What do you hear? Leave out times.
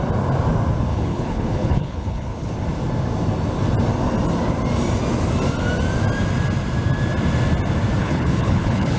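Jet engines of a SilkAir Boeing 737 running up to power as it begins its takeoff roll: a steady low rumble.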